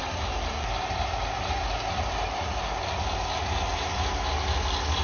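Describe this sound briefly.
Coffed SRE 500 electric sample coffee roaster running during a roast, its exhaust fan and drum motor giving a steady, even hum.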